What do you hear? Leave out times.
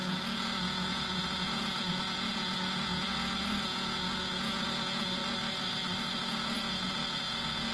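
Newly built nitro RC engine running steadily at a fast idle during its break-in.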